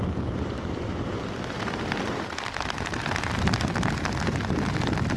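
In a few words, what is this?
wind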